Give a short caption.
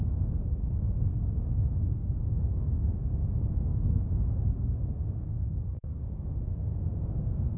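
Steady, deep rumble of a volcanic eruption, the low roar of lava spattering from an erupting vent.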